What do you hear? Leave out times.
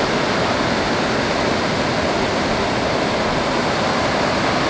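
Ocean surf: a steady rush of waves breaking and washing.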